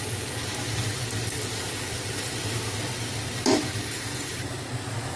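Banana pakoras deep-frying in hot oil in a pan: a soft, steady sizzle with faint crackles that thin out near the end. About two-thirds in, a metal-handled spatula gives one sharp clack against the pan.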